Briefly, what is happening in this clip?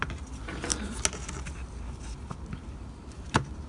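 Steel ruler and sheet of card being handled on a cutting mat.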